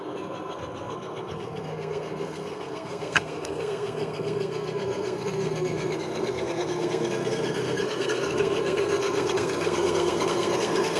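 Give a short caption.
Radio-controlled model Mercedes-Benz Atego truck driving on asphalt, a steady mechanical running sound.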